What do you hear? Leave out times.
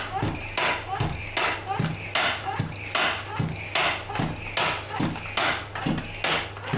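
Hatsan high-pressure PCP hand pump being worked steadily to fill an air cylinder.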